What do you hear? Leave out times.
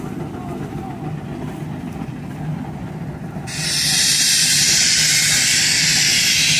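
Twin-cylinder Rumely steam traction engine working under load pulling a plow.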